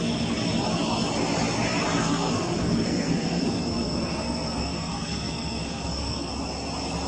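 Steady ambient drone of insects: a continuous high whine over a low, even rumble that grows a little stronger about halfway through.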